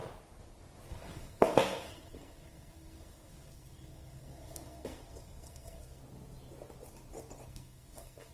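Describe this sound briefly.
Metal scissors snipping meat and tendon off a pheasant's wing bones.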